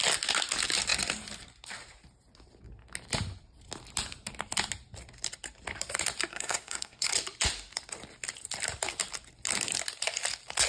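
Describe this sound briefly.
Printed plastic wrapper being torn and peeled in strips off a Zuru Mini Brands capsule ball, in several tearing passages with crinkling and crackling in between.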